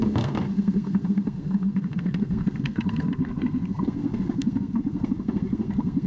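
Expired marine flare shells burning inside a sealed plastic bucket: a fast, fluttering rumble with many sharp crackles.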